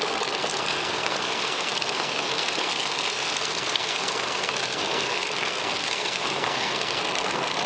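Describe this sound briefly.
Heavy rain and hail drumming steadily on a car's roof and windscreen, heard from inside the cabin.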